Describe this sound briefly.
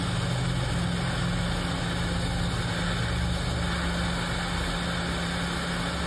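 Hot air rework station blowing steadily onto a phone logic board: an even rush of air with a constant low hum from its blower, while the solder under the BGA chips is heated to free them.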